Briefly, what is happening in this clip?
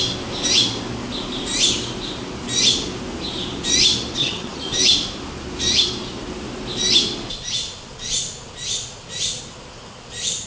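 Fledgling sparrow giving begging calls.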